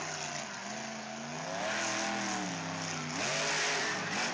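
El Toro Loco monster truck's supercharged V8 engine revving hard under full throttle. The pitch climbs and holds, drops sharply about three and a half seconds in as the truck leaves a ramp and goes airborne, then swings back up.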